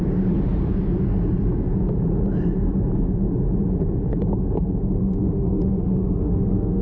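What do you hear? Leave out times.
Steady low rumble of wind and road noise on the microphone of an action camera mounted on a road bike climbing at speed.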